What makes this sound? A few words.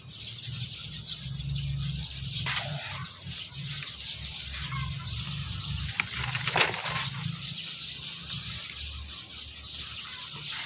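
rooster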